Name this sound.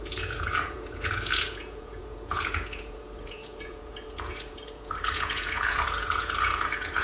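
coffee dripping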